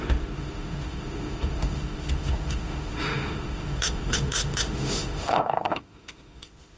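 Small hobby blade scraping the edge of a plastic model part (the seam-scraping step), giving light scratching and a run of sharp ticks, then one louder click about five seconds in.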